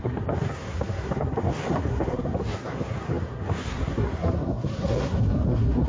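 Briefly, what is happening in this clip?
Wind buffeting the microphone over the rush and splash of water along the hull of a small motorboat running fast through choppy water, with repeated short gusts or splashes.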